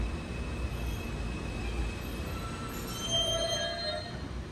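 New York City subway train (F train) rolling to a stop alongside the platform: a low rumble with a thin steady squeal, then a cluster of high brake squeals about three seconds in as it halts.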